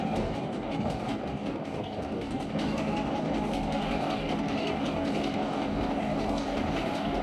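Victorian Railways T class diesel-electric locomotive T334, its two-stroke EMD diesel engine running with a steady, even hum as the locomotive moves slowly away along the track.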